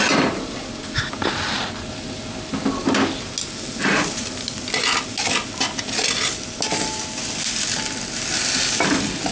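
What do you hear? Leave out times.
Potato and onion slices sizzling in a frying pan while being stirred with long wooden cooking chopsticks.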